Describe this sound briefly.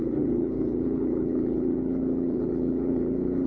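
Coleman CT200U mini bike's single-cylinder four-stroke engine running steadily under throttle.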